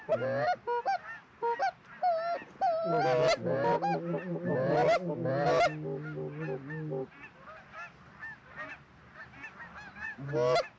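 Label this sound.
goose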